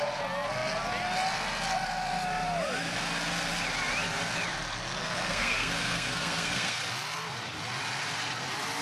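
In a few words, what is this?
truck engine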